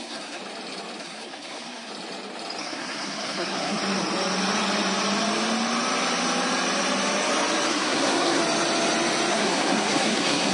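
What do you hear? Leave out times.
Dump truck's diesel engine running.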